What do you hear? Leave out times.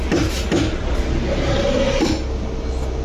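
Sharp clicks and clacks from the sofa's adjustable headrests being handled, about seven of them spaced irregularly, over a steady electrical hum.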